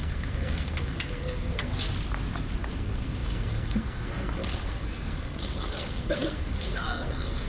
舟山路, National Taiwan University - in the university
in the university, Bicycle sound, Footsteps